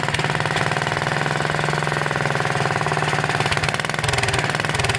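1958 Wheel Horse RJ58 garden tractor's single-cylinder Kohler engine running with a rapid, even beat.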